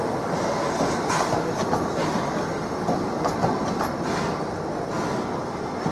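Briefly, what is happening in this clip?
Narrow-gauge passenger coaches rolling past, a steady rumble of wheels on the rails with occasional clicks as they run over the rail joints.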